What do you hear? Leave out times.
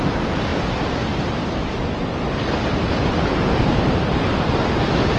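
Ocean surf breaking and washing up the beach, a steady rushing noise mixed with wind on the microphone.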